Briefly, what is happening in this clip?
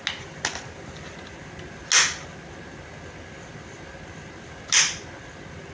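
Sharp, isolated clicks from a Laotie L8S Pro electric scooter, the defect being shown on a newly bought machine. Two faint clicks come first.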